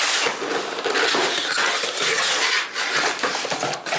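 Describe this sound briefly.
Plastic packaging crinkling and cardboard box flaps rustling as a boxed blender is unpacked by hand, with many small taps and knocks.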